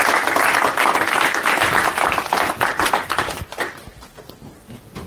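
Audience applauding, dying away about four seconds in, followed by a few scattered knocks.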